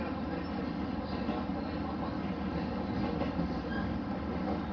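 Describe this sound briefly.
Steady rumble of a diesel railcar running along the track.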